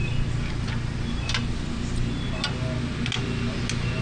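Sharp, separate metallic clicks, about five over a few seconds, as hydraulic lifters are pulled out of the lifter valley of a Ford 351W V8 block. A steady low hum runs underneath.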